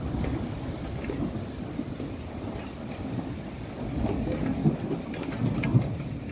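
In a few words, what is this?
thunderstorm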